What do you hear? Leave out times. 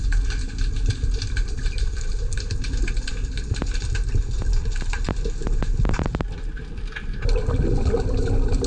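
Water noise heard underwater.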